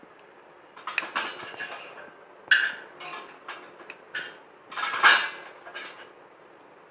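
Mustard seeds popping in hot oil in a kadai: irregular bursts of sharp crackling pops, starting about half a second in, the loudest near five seconds in, with seeds ticking against the metal pan. The spluttering is the sign that the oil is hot and the tempering is ready for the cumin.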